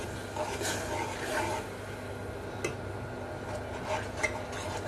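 Saucepan of water poured onto caramelized sugar, bubbling softly on the stove, with a few light clicks in the second half.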